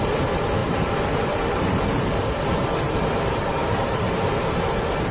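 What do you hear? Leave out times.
Massed Maharashtrian dhol drums of a dhol-tasha troupe beaten with sticks, so loud and dense on the phone microphone that it blurs into an unbroken wall of sound with no separate beats standing out.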